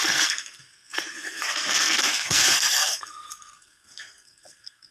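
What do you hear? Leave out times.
Long-handled harvesting blade chopping into oil palm fronds and bunch stalks.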